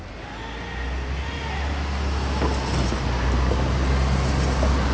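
Motor vehicle engine rumbling steadily, growing louder over the first couple of seconds and then holding.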